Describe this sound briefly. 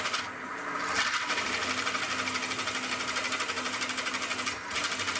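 A milling machine plunging a 20 mm ball end mill into a steel block, a loud, rough cut from a setup that is not rigid enough.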